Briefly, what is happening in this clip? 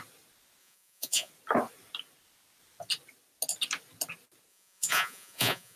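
About a dozen irregular, sharp clicks from a computer mouse and keyboard being worked.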